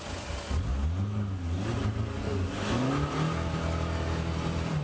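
Off-road trial 4x4's engine revving up and down in short bursts as it drives through mud, then held at steady revs for a couple of seconds before dropping off near the end.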